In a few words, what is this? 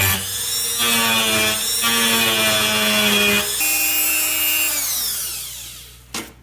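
rotary tool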